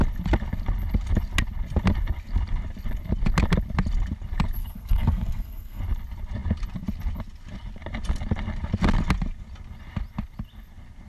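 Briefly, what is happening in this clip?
Mountain bike rattling and clattering over a rough, rocky dirt trail on a fast descent, many sharp knocks over a heavy low rumble of wind buffeting the microphone.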